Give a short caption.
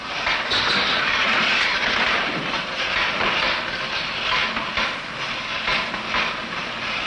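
Mechanical fright device clattering and hissing as it is set going: an uneven run of rattling clicks over a steady hiss. It is a noisemaking, moving toy monster built to frighten a baby monkey.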